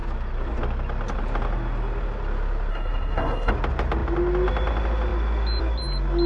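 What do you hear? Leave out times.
Small John Deere loader's diesel engine running steadily, heard from inside the cab, with rattles and knocks as the bucket pushes into the muck heap.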